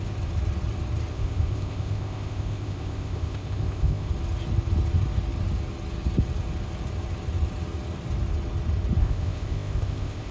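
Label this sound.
engine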